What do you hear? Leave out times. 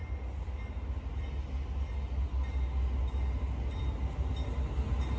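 Norfolk Southern diesel locomotives hauling a double-stack intermodal freight train past.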